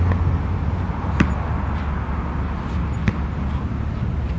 night basketball
basketball court at night
bounce, field-recording, traffic